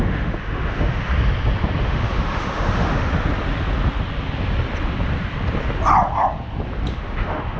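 Wind buffeting the microphone of a moving rider, a steady rushing rumble. A dog barks twice in quick succession about five and a half seconds in, with a fainter bark a second later.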